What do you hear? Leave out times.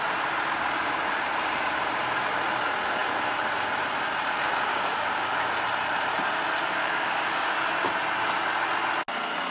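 Volvo heavy-haulage truck's engine running steadily as the truck and its long multi-axle trailer creep along under a heavy load.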